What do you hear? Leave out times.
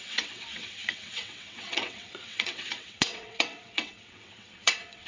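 A steel slotted spoon stirring mashed boiled potatoes and masala in an aluminium kadai, knocking and scraping against the pan about a dozen times at an uneven pace, some strikes ringing briefly. Under it runs a low frying sizzle.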